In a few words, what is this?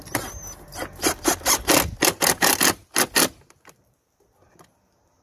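cordless drill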